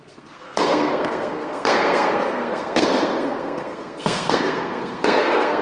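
Tennis ball struck back and forth with rackets in a rally, sharp hits about once a second starting about half a second in, each ringing on in the echo of a large indoor tennis hall.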